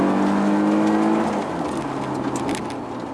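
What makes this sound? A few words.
car engine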